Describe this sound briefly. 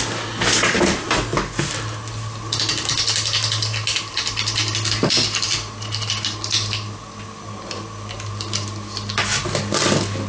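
Small plastic parts of a Philips AquaTouch shaver head clicking and rattling as they are pried and handled with a small screwdriver: scattered light clicks and taps throughout.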